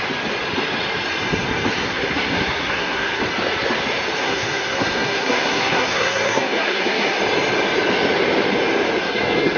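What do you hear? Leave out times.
A train passes close by.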